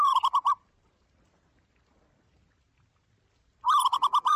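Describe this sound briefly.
Zebra dove calling.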